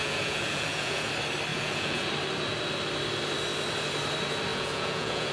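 Remote-controlled scale model tipper truck driving: a steady mechanical drone with a low hum.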